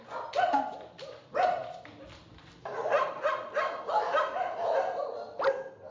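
Shelter dogs barking: single barks about a second apart, then after a short pause a quick, overlapping run of barks.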